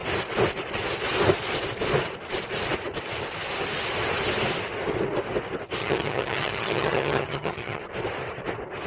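Wind buffeting the microphone in uneven gusts, swelling and easing throughout.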